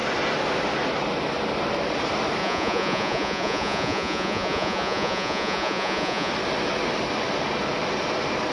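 Airbus A380's four Rolls-Royce Trent 900 turbofans at takeoff thrust during the takeoff roll: a steady, loud jet roar.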